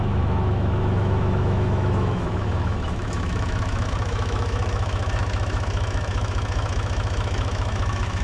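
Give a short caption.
Fiat Someca 500 tractor's diesel engine running steadily while ploughing.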